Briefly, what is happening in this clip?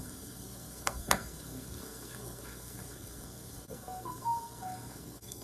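Shrimp sizzling in an electric skillet, with tongs and a wooden spatula clicking and scraping against the pan as they are turned and stirred.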